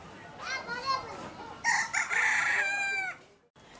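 A rooster crowing once: a long, loud call that falls in pitch at its end, then cuts off abruptly.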